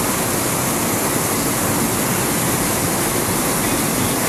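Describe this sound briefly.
Heavy rain pouring, with runoff streaming off a roof edge and splashing below.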